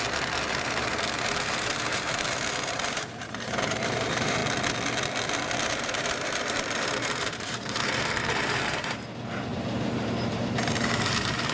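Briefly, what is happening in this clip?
A few light clicks and knocks of metal parts handled on a steel workbench.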